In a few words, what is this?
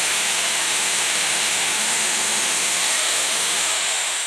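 power drill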